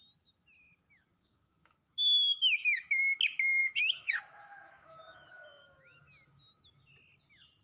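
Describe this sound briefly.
Oriental magpie-robin singing.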